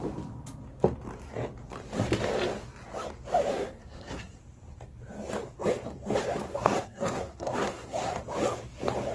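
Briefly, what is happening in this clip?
Boots treading on and rubbing against Adidas Sleek sneakers on a concrete floor: irregular scuffing and scraping of shoe leather and rubber.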